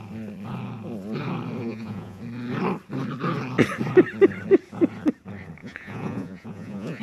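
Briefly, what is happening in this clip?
Several puppies growling in play as they tug at a rag together.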